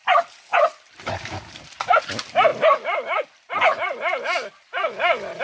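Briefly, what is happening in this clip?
Hunting dog barking and yelping in rapid runs of high, quavering calls, with short pauses between the runs.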